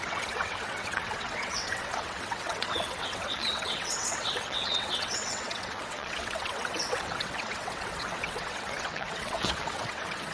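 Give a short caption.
Steady running stream water.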